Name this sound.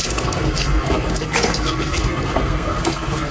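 water tap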